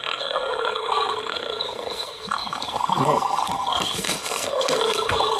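Recorded wild-animal sounds played from a children's sound book's small speaker: a fast warbling trill that comes in stretches, with a short lower call about three seconds in. Then several sharp clicks of handling and page turning between about four and five and a half seconds.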